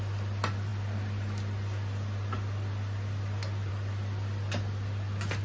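Clothes hangers clicking against a chrome hanging hook as shirts are flipped over one by one: about six sharp, irregular clicks, roughly one a second, over a steady low hum.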